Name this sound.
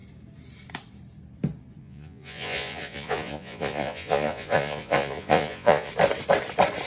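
vegetables in bowl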